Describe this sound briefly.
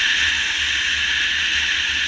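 Wind buffeting the camera microphone on a moving motorcycle, a steady low rumble under a broad rushing hiss.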